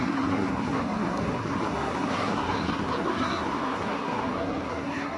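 A steady, engine-like low drone with a rushing hiss over it, fading out near the end.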